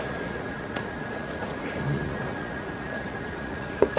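A sharp tap from play at a tournament chessboard about a second in, with a softer thump near the middle, over a steady hall hum that carries a thin high whine.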